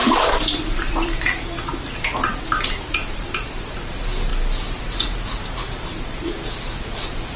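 Tap water running into a sink, shut off under half a second in, followed by faint scattered clicks and small handling taps.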